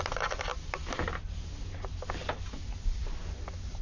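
A quick flurry of sharp clicks, taps and rubbing for the first second and a half or so, then a few scattered single clicks, like something being handled.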